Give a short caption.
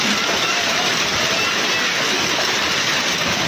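Heavy rain mixed with hail pelting down steadily, a dense hiss of hailstones and raindrops striking the ground and roof.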